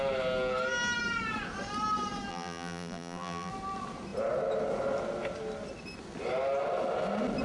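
A flock of penned sheep bleating, about six calls one after another and overlapping, one of them higher and falling in pitch.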